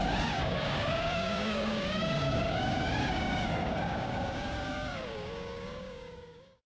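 FPV racing drone's motors and propellers whining, the pitch rising and falling with the throttle, then fading out to silence near the end.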